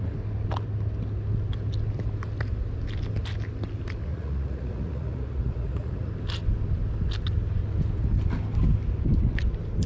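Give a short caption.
Wind rumbling steadily on the microphone, with scattered small clicks and taps of fishing tackle being handled as a small puffer is taken off the hook.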